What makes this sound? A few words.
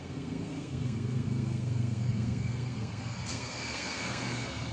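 motor vehicle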